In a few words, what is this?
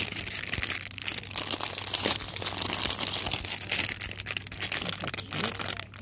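plastic packet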